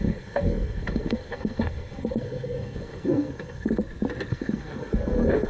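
Underwater sound inside a metal diving cage: irregular muffled knocks and clicks over a low rumble, with a longer, louder rush of noise near the end.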